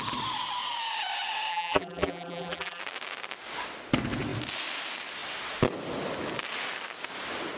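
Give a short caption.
A 500-gram, 29-shot consumer firework cake (Doremi DNF5107 Beguiler) firing shot after shot.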